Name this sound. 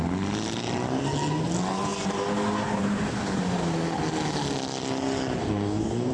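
car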